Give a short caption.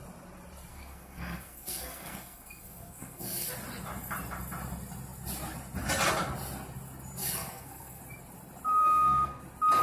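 Front-loading garbage truck's diesel engine running as it manoeuvres, with scattered clanks.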